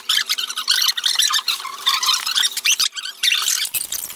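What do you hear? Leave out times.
Rapid turning of an 11x11 plastic puzzle cube's layers: a dense run of plastic clicking and squeaking.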